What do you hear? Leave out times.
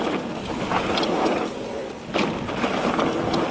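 A Nukeproof Mega 275 mountain bike ridden fast down a dirt jump trail: a continuous rush of tyres on dirt and riding noise that swells and dips, with a few sharp knocks and rattles from the bike.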